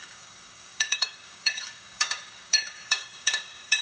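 Repeated sharp, ringing clinks, about two a second, starting about a second in, as chopped thyme and basil are tapped out of a dish into a stainless steel sauté pan.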